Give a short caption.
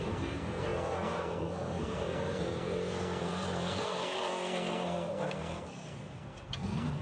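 Offroad race truck's engine revving hard, its pitch rising and falling again and again as the truck slides through a dirt corner and passes.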